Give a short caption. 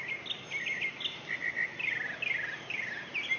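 A songbird singing a long, unbroken run of quick, varied chirping notes, some repeated several times in a row.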